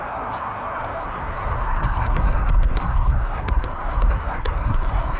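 Wind buffeting the microphone with a deep rumble, gusting harder from about one and a half seconds in, with faint distant shouts from the pitch and a few sharp clicks.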